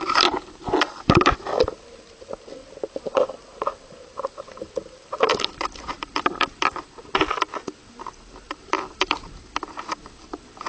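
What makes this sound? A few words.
handling noise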